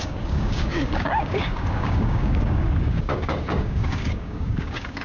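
Several sharp clicks and knocks scattered over a low steady rumble as people get out of a parked car: car doors and handling of the camera, with a brief faint voice.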